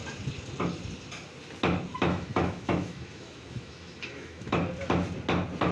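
Meat cleaver chopping goat meat for mince on a wooden chopping block: sharp chops, one about half a second in, then two quick runs of four.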